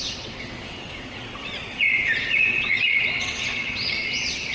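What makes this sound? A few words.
birds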